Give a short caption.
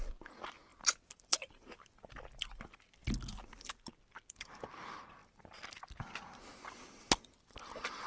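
Close-up eating sounds of a man chewing and biting chicken curry and luchi by hand, with many short, sharp mouth clicks.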